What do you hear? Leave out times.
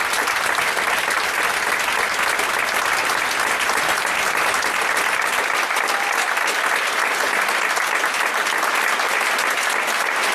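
Large audience applauding in a theatre, a dense, steady clatter of many hands clapping that keeps on without a break.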